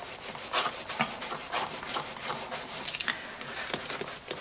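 Foam brayer rolled back and forth, first over cardstock and then across an ink pad to re-ink it: a faint, soft rubbing in quick repeated strokes.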